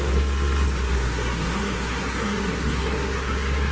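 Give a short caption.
City street traffic.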